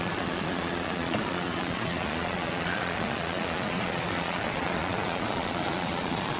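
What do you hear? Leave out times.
Waterfall sliding down a broad sloping rock face.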